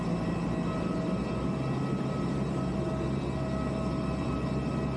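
Steady drone of a parked airliner and apron equipment running, with several high constant whining tones over a low hum.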